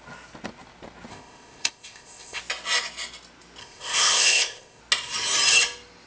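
Flat file rasping along the cutting edge of a steel lawnmower blade held in a vise, sharpening it. A few light scrapes come first, then three long push strokes about a second apart in the second half, filing the dull, nicked edge down to bright metal.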